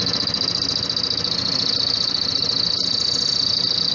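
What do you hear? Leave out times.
Metal lathe running with a cutting tool squealing against the spinning metal collet blank.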